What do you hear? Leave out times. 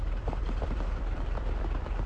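Tractor engine running steadily while towing another tractor on a chain.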